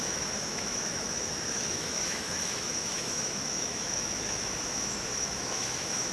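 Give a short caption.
Insect chorus: a steady, unbroken high-pitched trilling tone, over a faint low background rumble.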